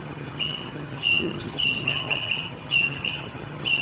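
Short high-pitched chirps repeating about three times a second, often in pairs, over faint room hiss.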